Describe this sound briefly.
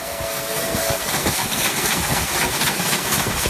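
Steam locomotive running past with a rhythmic exhaust chuff.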